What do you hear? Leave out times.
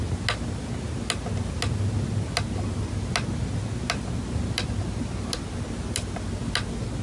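Mooer GE200 multi-effects pedal's value knob and controls clicking as they are turned and pressed.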